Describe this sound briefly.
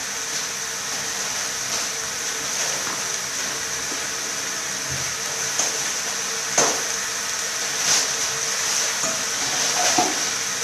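Minced pork and chopped garlic sizzling steadily in a steel wok, with a metal spatula now and then clicking and scraping against the pan as it stirs.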